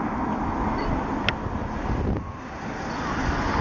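Boeing 747-400's four Pratt & Whitney turbofan engines on final approach, a steady jet rumble and hiss, with wind buffeting the microphone.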